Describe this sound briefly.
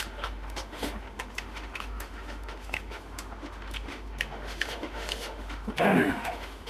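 Close-up eating sounds of two people eating vegetable singju salad and rice by hand: steady chewing, crunching and lip smacking made of many small clicks, with a few brief louder sounds.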